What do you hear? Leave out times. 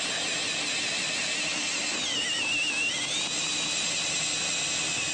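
Cordless drill spinning an ice auger as it bores through lake ice.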